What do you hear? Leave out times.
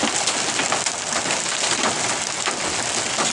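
Small hail, up to half an inch, coming down with rain: a steady hiss of falling rain with many scattered sharp clicks of hailstones striking.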